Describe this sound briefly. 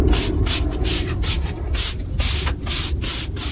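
Stiff broom sweeping kiln-dried sand across block paving to refill the joints, in a run of quick scraping strokes.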